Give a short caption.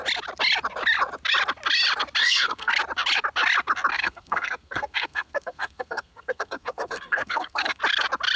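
Several caged chukar partridges calling together in a rapid, continuous chorus of repeated notes.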